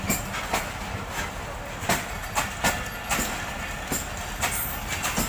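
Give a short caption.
Passenger train coaches rolling past at speed: a continuous rumble with a steady run of sharp wheel clicks and knocks as the bogies cross the rail joints.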